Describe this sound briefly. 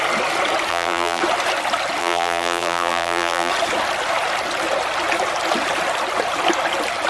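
Shallow river water running over mossy rocks: a steady rush with many small irregular splashes.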